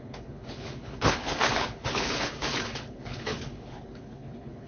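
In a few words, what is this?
paper bag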